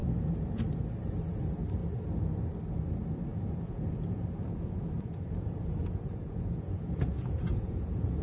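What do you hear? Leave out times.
Car engine and tyre noise heard from inside the cabin while driving.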